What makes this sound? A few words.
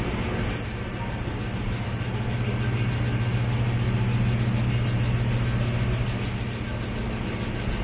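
diesel locomotive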